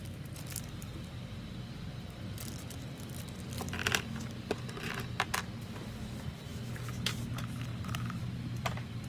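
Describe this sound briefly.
Plastic and metal clicks and clinks as a kids' ride-on car's plastic wheel is fitted onto its metal axle.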